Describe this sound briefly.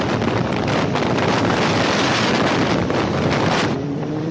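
Wind rushing over the microphone of a Honda CBR250R at road speed.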